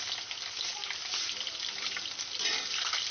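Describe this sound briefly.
Food frying in hot oil in a pan, sizzling steadily, with scattered clicks and scrapes of a utensil stirring it.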